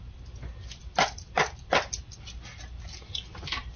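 Tarot deck being shuffled by hand: three sharp card taps about a second in, each under half a second apart, then faint rustling of the cards.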